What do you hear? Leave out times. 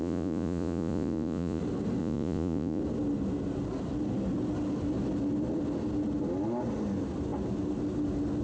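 Engines of several historic sports racing cars running together at idle, loud and steady, with throttle blips that briefly raise the pitch a few times.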